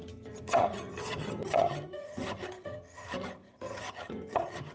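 Cleaver chopping peeled fresh ginger into thin strips on a bamboo cutting board. A series of uneven sharp knife strikes on the wood, the two loudest about one and two seconds in.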